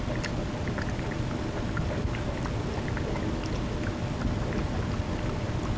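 Java macaque chewing and smacking her lips while eating soup: faint, scattered small wet clicks over a low background rumble.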